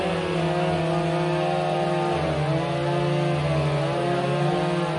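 A chainsaw engine running at a steady speed, its pitch dipping briefly about halfway through.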